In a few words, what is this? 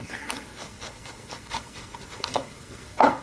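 leather scraping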